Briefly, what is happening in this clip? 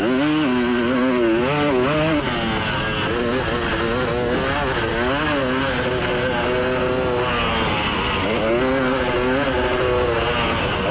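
Two-stroke KTM 250 SX dirt bike engine being ridden hard.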